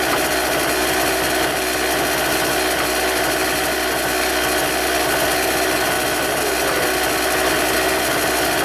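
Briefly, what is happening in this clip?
An engine running steadily at one constant speed, an even mechanical drone with no knocks or pauses.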